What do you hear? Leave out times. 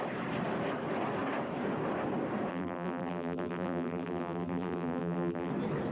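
Two Yakovlev Yak-130 jet trainers flying a display pass.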